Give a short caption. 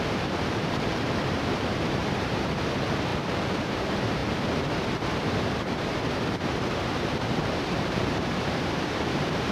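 Steady even hiss with no change in level, with a few faint ticks.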